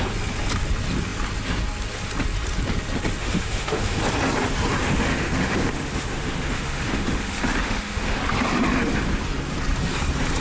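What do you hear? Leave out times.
Wind buffeting a helmet-mounted camera's microphone, over the continuous rumble and rattle of a mountain bike's tyres and frame on a dirt trail at speed.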